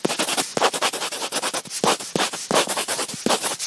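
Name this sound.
quill pen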